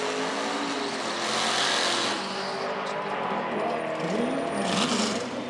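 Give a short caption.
Drag-strip burnout: a C7 Corvette's V8 revs up and down in repeated blips while its rear tyres spin.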